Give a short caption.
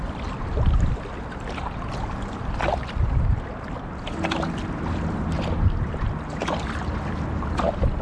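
Kayak paddling on a river.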